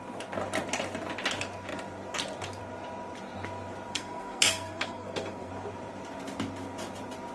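Plastic tubing lines and fittings clicking and rattling as they are clipped onto a hemodialysis machine, a string of short irregular clicks with a sharper one about four and a half seconds in. A steady hum runs underneath.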